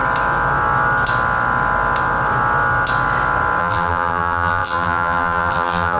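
NA5600 sodium analyzer draining its overflow cell during a flush cycle: a faint steady hum with a light tick about once a second.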